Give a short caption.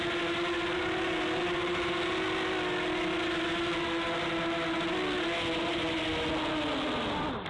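A small motor running close to the microphone at a steady high pitch.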